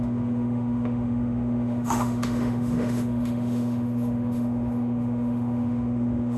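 Steady low hum of room or equipment noise, with a few light clicks and taps about one and a half seconds in as small wooden dollhouse pieces and a pencil are handled.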